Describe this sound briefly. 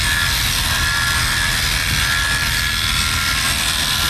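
Electric Oster hair clippers running with a steady buzz while shaving a man's head down to short stubble.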